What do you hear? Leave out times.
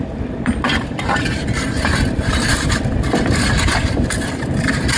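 Repeated sharp hammer blows on the mold of a freshly poured thermite rail weld, knocking the baked sand mold and risers off the hot joint.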